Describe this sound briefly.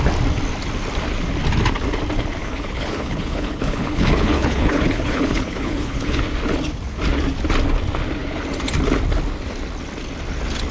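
Wind rushing over the camera microphone and the tyres rolling on a dirt trail as a mountain bike, an Evil Insurgent, rides downhill. Frequent knocks and rattles come from the bike running over bumps and rocks.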